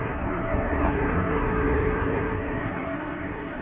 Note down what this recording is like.
two hydrophones hidden on seashore's sand